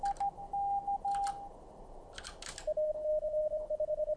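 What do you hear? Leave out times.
Morse code (CW) at about 25 words per minute from the Morse Runner contest simulator: short exchanges alternate between two slightly different tone pitches as the operator's sending and the simulated stations' replies trade call signs and serial numbers. The tones sit over a steady hiss, with sharp computer-key clicks between the exchanges.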